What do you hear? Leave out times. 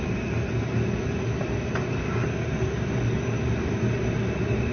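Steady machine-like hum and rumble, with a few faint knocks of a wooden spoon against a steel pot.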